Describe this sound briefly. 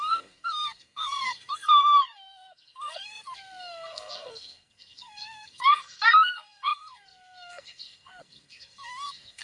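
Young Rhodesian Ridgeback puppies whining and whimpering.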